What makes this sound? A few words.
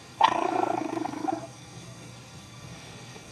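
dog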